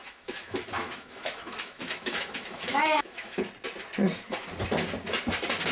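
A dog whining briefly, one short rising-and-falling whine about three seconds in, amid rustling and light clicks.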